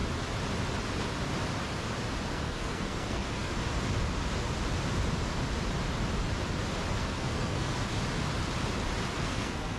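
Ocean surf breaking and washing over a rocky shore, a steady rush of water noise.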